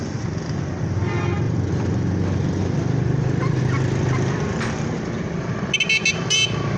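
Steady low rumble of road traffic with a short vehicle horn toot about one and a half seconds in. Near the end, a loud rapid burst of short sharp sounds lasting under a second.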